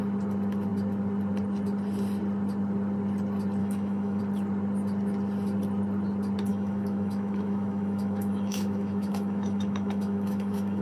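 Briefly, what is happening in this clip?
A steady low hum at one even pitch with overtones, with a few short clicks and crunches of pizza being eaten scattered over it.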